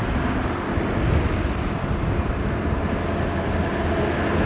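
Burlington Northern diesel freight locomotives approaching, their engines a steady low rumble that grows a little louder near the end.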